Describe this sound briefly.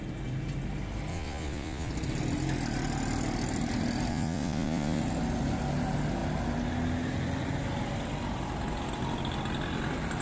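Street traffic with vehicle engines running.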